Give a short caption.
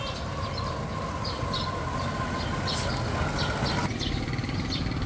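A cat meowing a few times over steady outdoor background noise, with birds chirping.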